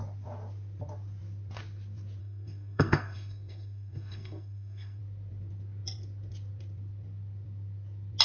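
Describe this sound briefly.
Hands folding and rolling spring roll pastry on a bamboo cutting board, with scattered small clinks and knocks of kitchenware.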